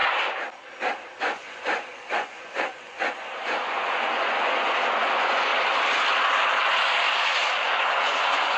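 Steam locomotive working hard: a steady hiss of steam, then six sharp exhaust chuffs about two a second, giving way to a steady rushing noise from a steam rotary snowplow blowing snow.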